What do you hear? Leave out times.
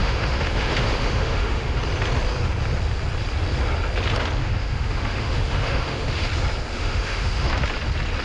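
Wind buffeting the camera's microphone as a mountain bike rolls along a dirt trail, with tyre noise on the dirt and a few short clicks and rattles from the bike.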